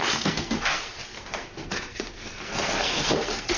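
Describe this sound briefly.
Cardboard packing being lifted and slid out of a shipping box, rustling and scraping, with plastic wrap crinkling and several light knocks.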